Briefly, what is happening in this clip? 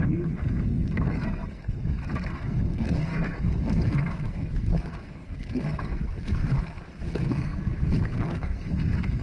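Wind rumbling on the microphone over the splash and wash of a two-man racing canoe being paddled through the water.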